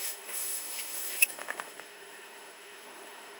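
A puppy tugging and chewing a braided rope toy with a plastic end on a hard floor: soft scuffs and rustles, with a sharp click a little under one and a half seconds in and a few quick taps right after.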